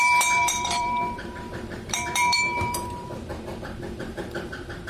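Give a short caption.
Hammer blows on the steel parts of a pump motor being taken apart to free its rotor and noisy bearing: ringing metallic clinks in three quick bursts of several strikes each.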